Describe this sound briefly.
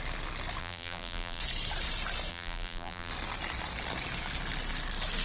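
Water running steadily from a garden hose and splashing onto grass, with a boxer dog drinking from the stream.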